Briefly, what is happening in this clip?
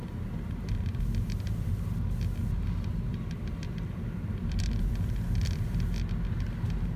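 Car driving along a town street, heard from inside the cabin: a steady low rumble of engine and tyres on the road, with a few faint knocks now and then.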